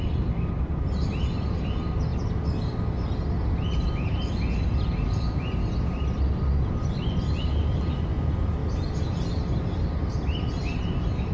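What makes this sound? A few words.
bird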